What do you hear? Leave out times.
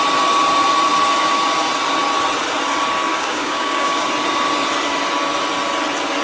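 Robot vacuum cleaner running: a steady whirring with a constant high-pitched whine over it.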